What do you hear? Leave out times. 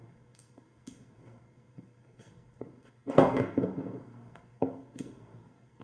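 Crinkling of a toy egg's plastic wrapping as it is cut open with scissors.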